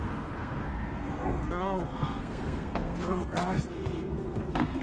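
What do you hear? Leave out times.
Steady wind and water noise over an open boat while a fish is played on rod and reel.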